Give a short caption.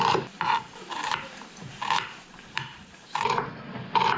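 Kitchen knife slicing a red onion on a wooden cutting board.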